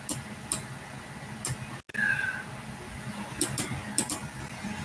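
Computer mouse clicking: about seven sharp single clicks, spaced irregularly, with two quick pairs in the last second and a half.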